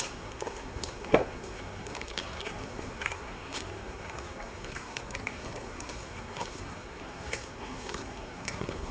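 Close-up chewing of a mouthful of rice, squid sambal and beef rendang, with scattered small wet clicks and smacks and a few sharper ones, as fingers pick through rice on a wooden board.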